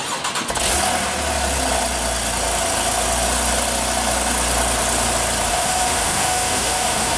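Porsche 911 (991) Carrera 4's flat-six being started: the starter cranks briefly, the engine catches about a second in with a short flare, then settles into a steady idle.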